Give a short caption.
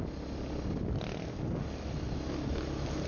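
Off-road vehicle's engine running as it rides a rough dirt trail, its note shifting as the throttle eases and picks up.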